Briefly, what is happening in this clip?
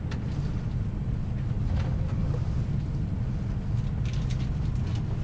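Passenger train running at speed, heard from inside the car: a steady low rumble of wheels on the rails.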